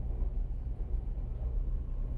Changhua County, Taiwan - Taiwan High Speed Rail
Taiwan High Speed Rail, from Taichung Station To Chiayi, Binaural recordings, Zoom H4n+ Soundman OKM II
Yuanlin Township, 湖水巷13-1號, 30 January 2014